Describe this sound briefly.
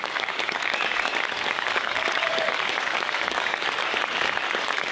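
A large indoor audience applauding steadily.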